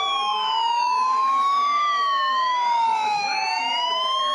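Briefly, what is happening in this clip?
Ambulance sirens wailing: two slow rising-and-falling tones overlap out of step.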